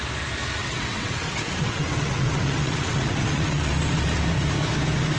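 Diesel truck driving, heard from inside its cab: a steady engine rumble with road noise. The low rumble grows louder about two seconds in.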